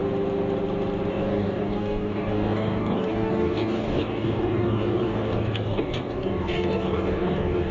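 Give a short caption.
Goggomobil's small air-cooled two-stroke twin engine running steadily while the car drives along.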